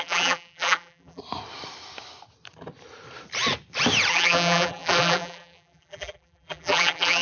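Cordless drill driving self-sealing threaded fasteners through steel counter flashing, in clusters of short bursts that each rise and fall in pitch as the motor speeds up and slows. Each screw is run down just until its sealing washer seats, without overcompressing it.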